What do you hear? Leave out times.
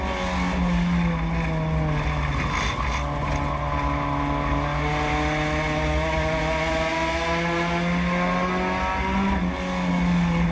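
Four-cylinder stock car engine at racing speed, heard from inside the car.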